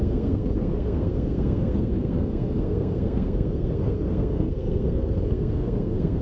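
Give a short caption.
Steady, deep wind rush buffeting a helmet-mounted camera's microphone as a motorcycle rides at expressway speed.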